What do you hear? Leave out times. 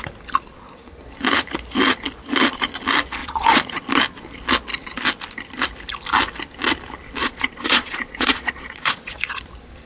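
Close-miked eating with no talk.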